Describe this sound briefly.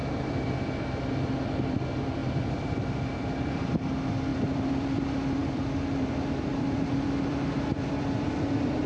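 Honda CB400 Super Four inline-four engine running at a steady pitch while riding at an even speed, under a constant rush of wind noise.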